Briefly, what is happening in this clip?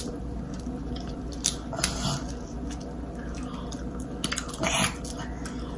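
Close-up mouth sounds of a woman and a toddler eating seafood boil: wet chewing, smacks and small irregular clicks.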